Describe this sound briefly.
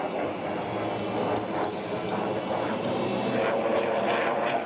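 SAAB JAS-39 Gripen fighter's single Volvo RM12 turbofan jet engine, a continuous loud jet roar as the aircraft flies its display. The roar turns rougher.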